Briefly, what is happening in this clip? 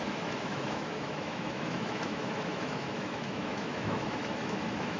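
Heavy downpour heard from inside a house, a steady hiss of rain.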